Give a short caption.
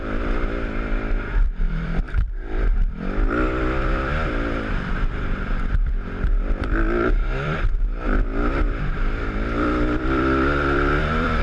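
Honda CRF150 dirt bike's single-cylinder four-stroke engine revving hard around a motocross track. Its pitch climbs and falls again and again with brief breaks as the rider accelerates and backs off.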